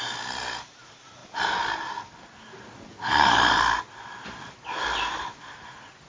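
A man breathing heavily in four gasping breaths, about a second and a half apart, the third the loudest.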